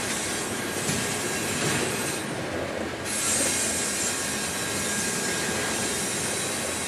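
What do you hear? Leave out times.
Double-stack intermodal freight train rolling slowly through a rail yard: a steady high wheel squeal over the rumble and clatter of the cars, with occasional sharp clanks.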